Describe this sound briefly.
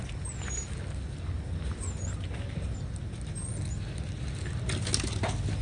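Light scuffing steps on a dirt yard.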